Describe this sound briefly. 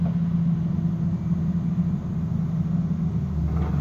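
Tata Hitachi excavator's diesel engine running steadily while its hydraulic rock breaker hammers against rock in several short bursts of rapid blows.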